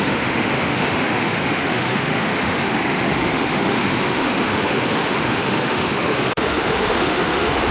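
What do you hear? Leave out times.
Steady rush and hiss of falling water from a waterfall and a rocky mountain stream.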